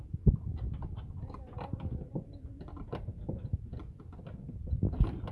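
Small irregular metallic clicks, taps and scrapes as the spring-loaded clamp latch on a microwave antenna radome is handled, over a low rumbling background.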